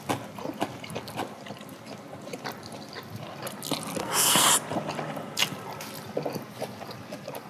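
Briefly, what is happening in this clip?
Buckwheat noodles being slurped and chewed by two people: wet mouth clicks and smacks throughout.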